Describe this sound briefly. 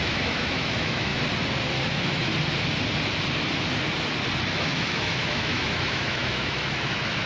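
Steady hiss of heavy rain falling on a flooded street.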